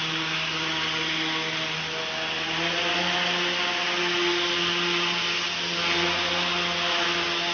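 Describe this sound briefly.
Small electric motor and propeller of a homemade RC air sled buzzing steadily as the sled drives across a tiled floor, with small shifts in pitch as the throttle changes.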